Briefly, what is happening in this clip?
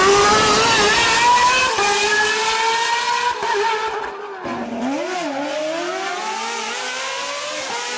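Ferrari 360 N-GT's Michelotto-tuned 3.6-litre F131 V8 racing engine at full throttle, its high-pitched note climbing through the gears and dropping sharply on braking and downshifts, again and again.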